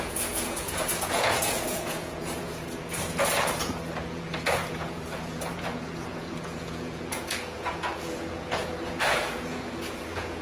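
A steady hum with several held tones, broken by about half a dozen short knocks and rattles.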